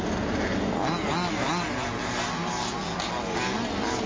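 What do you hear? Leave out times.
Two-stroke petrol engine of a 1/5-scale HPI Baja RC truck running on the throttle, its pitch rising and falling repeatedly as it revs up and eases off.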